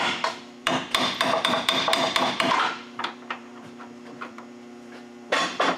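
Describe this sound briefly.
Hand hammer striking the steel upper control arm mount of the truck's front suspension.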